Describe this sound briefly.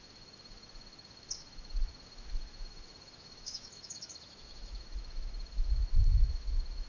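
Rural outdoor ambience.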